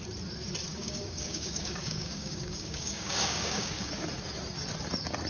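Low cooing bird calls in outdoor ambience. A brief rustling hiss comes about three seconds in.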